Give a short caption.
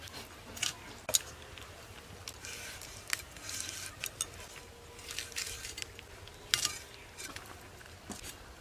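Vegetables being cut by hand with a blade: irregular clicks, snaps and short scrapes, a few of them sharp.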